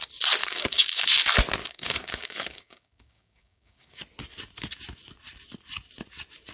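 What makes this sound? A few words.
booster pack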